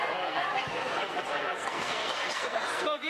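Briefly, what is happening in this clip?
Badminton play on a gym's hardwood courts: rackets hitting shuttlecocks and players' shoes thudding and squeaking on the floor, over steady voices echoing in a large hall.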